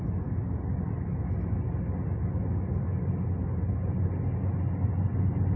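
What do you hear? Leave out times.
Steady vehicle rumble with a low hum, like a car running on the road.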